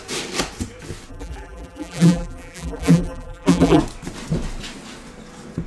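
Cardboard shipping case being opened and handled: its flaps are pulled back and the box is knocked about, giving several dull thumps and knocks, the loudest about two and two and a half seconds in, with a quick cluster just after.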